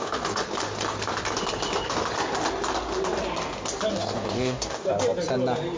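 A crowd applauding with many rapid claps, with people's voices talking over it.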